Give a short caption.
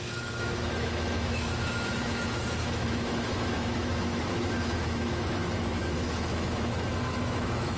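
Norfolk Southern GE 16-cylinder diesel locomotives passing at close range with their engines running.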